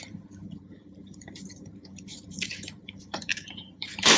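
A small cardboard box handled in gloved hands: scattered light taps, clicks and rustles as it is turned over, with a louder brushing rustle near the end.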